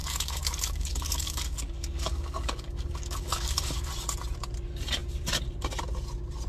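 A cardboard glasses box and its paper inserts being handled and folded back together: rustling and crinkling with many small clicks and scrapes, over a low steady hum.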